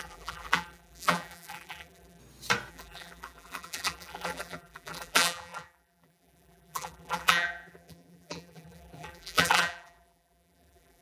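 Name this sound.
tongs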